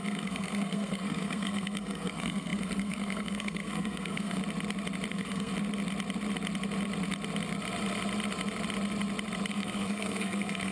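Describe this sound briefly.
Kamov Ka-26 helicopter engines running steadily: a loud, even drone with a strong low hum.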